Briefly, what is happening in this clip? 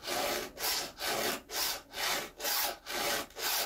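Hand file rasping across the cutters of a chainsaw chain.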